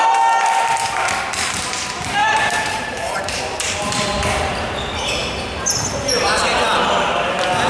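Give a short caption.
Basketball bouncing on a hardwood gym floor during play, with players' voices calling out throughout.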